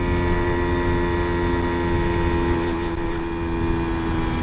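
Simson moped's single-cylinder two-stroke engine running at a steady, even pitch while riding along, with wind rumbling on the microphone.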